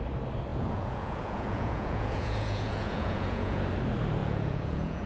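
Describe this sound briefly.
Steady road traffic noise heard from a moving bicycle, with cars passing close by.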